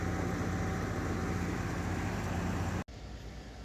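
Silage bagger with its rotor and feed conveyor running steadily under load, driven by the 2290 tractor's engine, as a forage wagon unloads chopped sorghum-sudan into it. About three seconds in it cuts off abruptly to a quieter steady hum.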